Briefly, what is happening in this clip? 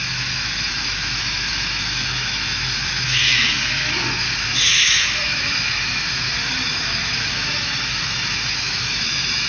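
Silicone rubber extrusion and vertical vulcanization line running: a steady machine hum and hiss.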